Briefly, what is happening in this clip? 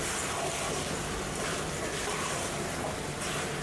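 Wooden spatula stirring raw chicken pieces and coconut strips in a cooking pot.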